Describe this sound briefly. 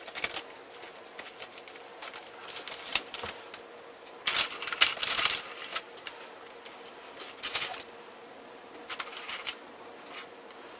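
Irregular rustling and crinkling of paper, with clicks of bamboo skewers, as gloved hands thread skewers through a chicken quarter.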